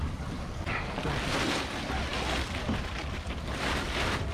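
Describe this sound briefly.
Wind buffeting the microphone over the steady low rumble of a small fishing boat at sea. Scattered rustles and a few knocks come from a fish bag being filled with crushed ice.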